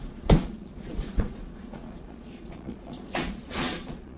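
Corrugated cardboard box flaps being pulled open and folded back by hand: bursts of scraping and rustling cardboard, with a sharp knock about half a second in.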